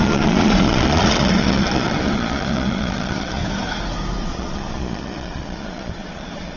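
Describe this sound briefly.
Class 37 diesel locomotive hauling a test train past.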